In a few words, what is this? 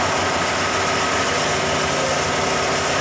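diesel locomotive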